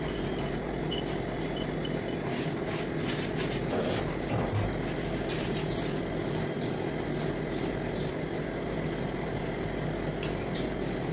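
Hands rubbing and mixing a dry, crumbly flour mixture in a ceramic bowl, with soft rustling and faint clicks over a steady low hiss. About four seconds in come three short, dull knocks.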